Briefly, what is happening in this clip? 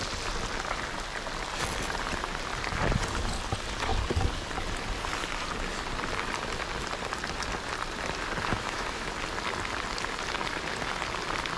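Heavy monsoon rain falling steadily, with countless small drop impacts.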